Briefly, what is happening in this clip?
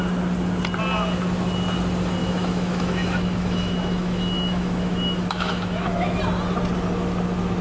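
Ballpark background.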